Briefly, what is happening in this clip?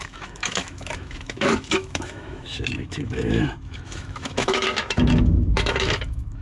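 Metal and plastic clatter as an aluminum electric frying pan is broken apart by hand for scrap: irregular clinks, knocks and cracks.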